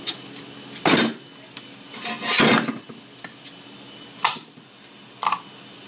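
Metal parts of a dismantled Trane scroll compressor knocking together as the motor rotor and shaft are handled and set back into the steel motor housing: four separate sharp clanks, the loudest about two and a half seconds in.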